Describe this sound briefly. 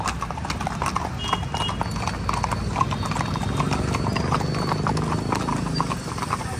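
Hooves of a group of Marwari horses clip-clopping on a road, many hoofbeats overlapping in an irregular patter.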